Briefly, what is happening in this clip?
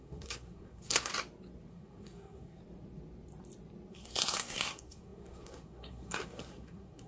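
A person biting and chewing a crisp empanada close to the microphone: irregular crunches and mouth sounds.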